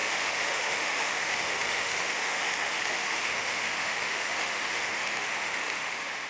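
Large audience applauding steadily, the clapping fading out near the end.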